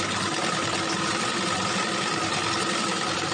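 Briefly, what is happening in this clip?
Domestic sewing machine running steadily as it stitches fabric.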